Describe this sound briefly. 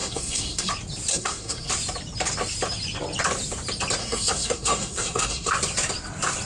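Chickens in a coop, with soft clucking and chirping and a steady run of small ticks throughout.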